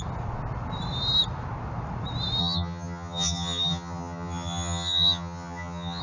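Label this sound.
bird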